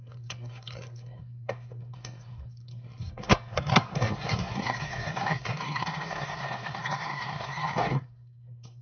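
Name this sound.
food processor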